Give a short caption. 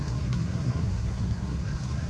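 A steady low rumble, with a few faint high clicks and short chirps over it.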